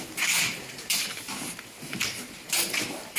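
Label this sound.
footsteps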